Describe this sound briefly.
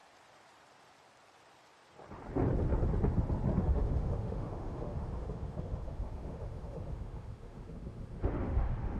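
Thunderstorm: steady rain.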